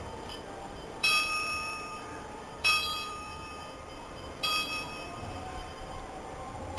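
Worship bell struck four times, each stroke ringing out and dying away, with a lighter fifth stroke near the end; the strokes come roughly one and a half to two and a half seconds apart.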